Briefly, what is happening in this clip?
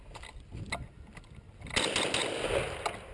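Handling noise from an AR-15 carried on the move: repeated clicks, knocks and rattles of the rifle and its gear.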